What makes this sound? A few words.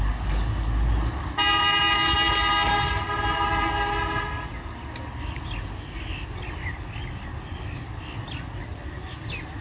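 car horn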